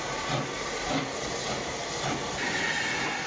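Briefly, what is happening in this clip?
Furness Railway No. 20, an 1863 Sharp Stewart steam locomotive, hissing loudly as steam blows from its front end.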